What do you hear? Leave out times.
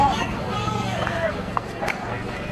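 Pickleball paddles striking a hard plastic ball during a doubles rally, short sharp pops at irregular intervals, over steady chatter from people nearby and a low hum.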